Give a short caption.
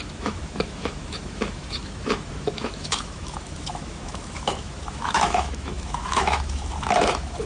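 Close-miked crunching and chewing of dry chunks of Turkistan white edible clay.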